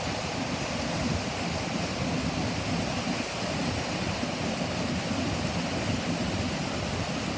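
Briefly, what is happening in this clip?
Mountain stream rushing and splashing over rocks: a steady, full rush of water.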